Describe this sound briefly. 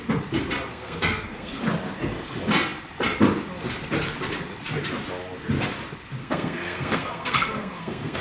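People talking, with a few short knocks.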